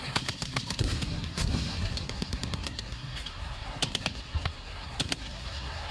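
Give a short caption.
Gunfire on a tank live-fire range: sharp shots at irregular intervals over a low engine rumble.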